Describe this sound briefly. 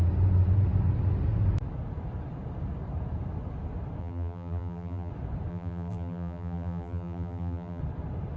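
Steady low engine and road drone heard inside the cabin of a QM6 LPG SUV cruising at highway speed.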